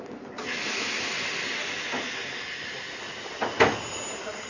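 Sudden hiss of compressed air being let out aboard a Hakone Tozan Railway Moha 1 electric car standing at a station, fading slowly, followed by a sharp click near the end.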